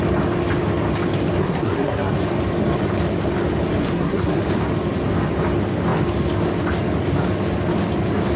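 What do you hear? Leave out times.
Indesit IDC8T3 condenser tumble dryer running, its motor and fan giving a steady hum with a held tone as the drum turns.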